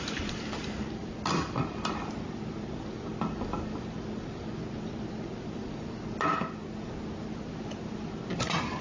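KitchenAid handheld can opener being clamped onto a metal can of black beans and cranked: scattered metallic clicks and clanks, the loudest about six seconds in, with a run of closer clicks near the end.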